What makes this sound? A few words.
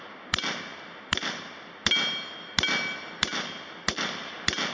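rifle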